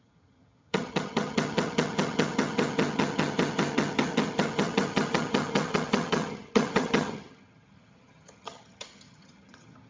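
Rapid, even light tapping of a paintless dent repair tap-down tool on the sheet steel of a Fiat Palio rear door, about seven taps a second. The taps start about half a second in, stop near the end of seven seconds after a short last flurry, and work the metal around the dent to blend it level with the rest of the panel.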